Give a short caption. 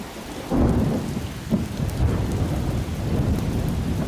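Steady rain with rolling thunder.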